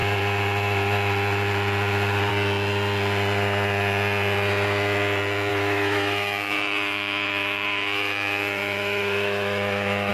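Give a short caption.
Swingfog thermal fogger's pulse-jet engine running steadily as it blows out insecticide fog: one loud, even, pitched drone that wavers only slightly.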